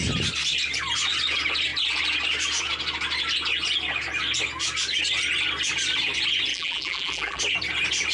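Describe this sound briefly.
A flock of budgerigars chattering continuously with many overlapping short chirps and squawks.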